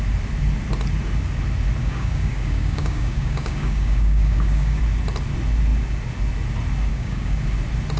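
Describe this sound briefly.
A computer mouse clicking now and then, a scattered handful of sharp clicks, over a steady low hum.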